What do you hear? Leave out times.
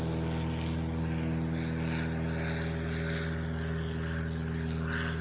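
Floatplane's propeller engine at full takeoff power.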